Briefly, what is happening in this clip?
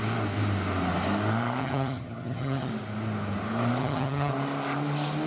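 Škoda Fabia rally car driven hard, its engine revving up and dropping back again and again as it shifts gears.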